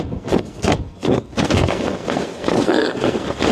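Nylon tent fly being shaken out, its fabric giving a quick irregular run of sharp flaps and snaps, about two or three a second, to knock off springtails clinging to it.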